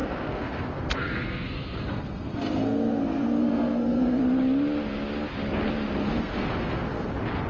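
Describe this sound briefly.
Dirt bike engine running under the rider, its pitch rising and falling again and again as the throttle is opened and closed along the trail, with short let-offs now and then.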